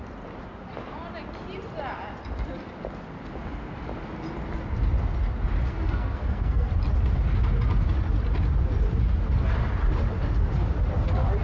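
Wind buffeting the microphone: a loud low rumble that sets in about four and a half seconds in and stays, over passers-by talking.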